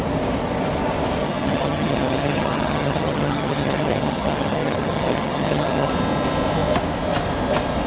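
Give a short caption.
A power forging hammer working a red-hot steel bar.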